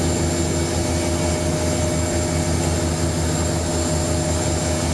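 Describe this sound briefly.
Seaplane's propeller engines droning steadily, heard from inside the cabin.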